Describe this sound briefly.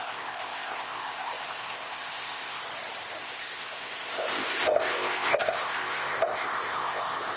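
Steady rush of running water.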